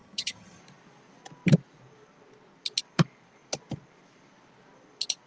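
Scattered computer mouse and keyboard clicks, about eight in all, several coming as quick double clicks and a few with a duller knock.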